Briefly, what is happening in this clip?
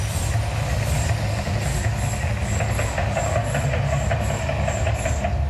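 Mirage volcano eruption show.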